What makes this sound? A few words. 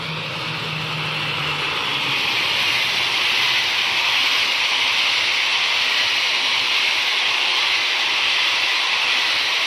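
train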